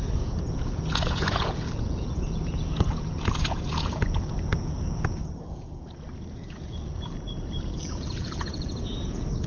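Water sloshing and splashing as a wader reels in and lands a small bass, with a few sharp splashes in the first half.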